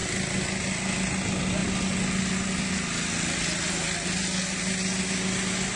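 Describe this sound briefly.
Motor of a concrete needle vibrator running steadily, its poker worked into freshly poured slab concrete.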